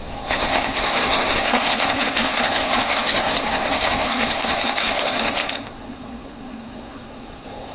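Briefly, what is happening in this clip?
Vintage Bernina sewing machine running at an even pace, sewing a long straight stitch through fabric as a test stitch to check the gears.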